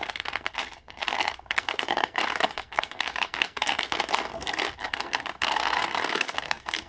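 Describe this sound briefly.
Stiff clear plastic packaging crinkling and crackling as an action figure is pried out of its tray. A few faint clicks come first.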